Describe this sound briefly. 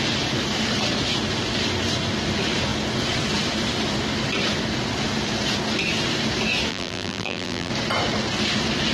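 Udon noodles sizzling in a wok over a gas flame while a metal spatula stirs and tosses them, scraping and knocking against the pan at irregular moments.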